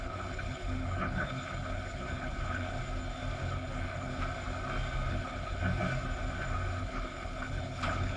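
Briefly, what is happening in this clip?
Sawmill machinery running steadily: chain and roller conveyors moving rough-sawn fence boards, over a constant motor hum, with now and then the knock of a board.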